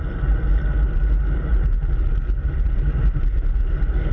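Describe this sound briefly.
Steady wind rumble on a handlebar-mounted camera's microphone as a bicycle rides at speed, with tyre and road noise underneath.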